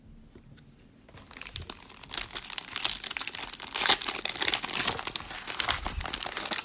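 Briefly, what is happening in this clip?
A cellophane-wrapped Donruss basketball card pack being torn open and crinkled by hand.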